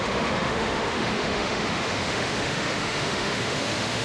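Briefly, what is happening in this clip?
Scania truck driving.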